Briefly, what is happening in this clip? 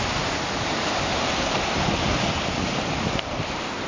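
Steady rush of whitewater pouring through a pump-fed artificial slalom channel, a dense continuous noise of rapids over concrete and boulders.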